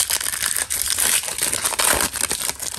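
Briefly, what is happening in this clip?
Gold foil wrapper of a Fleer basketball card pack being torn open and crinkled by hand.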